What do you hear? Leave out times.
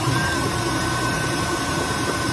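KitchenAid Artisan stand mixer running, its beater mixing powdered sugar into cream cheese frosting in a stainless steel bowl.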